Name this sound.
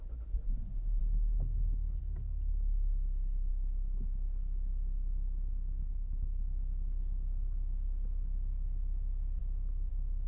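diesel engine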